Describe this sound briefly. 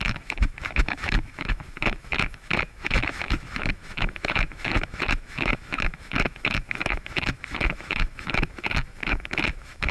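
Running footsteps on a trail covered in dry fallen leaves, a quick, even rhythm of footfalls with the leaves crunching and scuffing underfoot.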